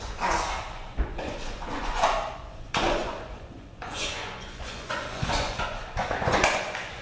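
Cardboard packaging being handled as a nylon webbing camera strap is pulled out of its folded card sleeve: a string of short, irregular rustles and scrapes.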